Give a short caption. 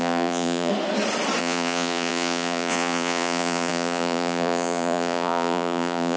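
Public-address announcement at a railway station: a voice over loudspeakers, echoing under the platform roof, over a steady din of station noise.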